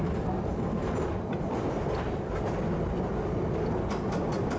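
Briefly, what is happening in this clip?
Interior ride sound of a 1938-built London Underground tube-stock carriage (Island Line Class 483) running along the track: a steady rumble of wheels on rail, with the clickety-clack of rail joints.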